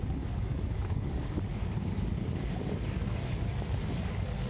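Cars driving past close by, their engines a steady low rumble, with wind noise on the microphone.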